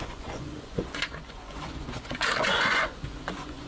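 Caver working through a tight rock squeeze: a couple of light knocks about a second in, then a brief scraping rustle of a caving suit against rock, and a sharp click near the end.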